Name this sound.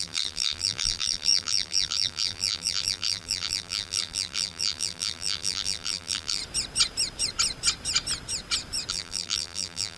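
woodpecker chicks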